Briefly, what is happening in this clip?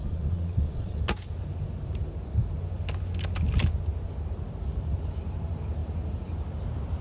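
Air rifle firing.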